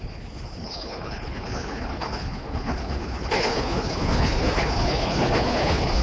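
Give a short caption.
JR East E233-series electric commuter train pulling in alongside the platform.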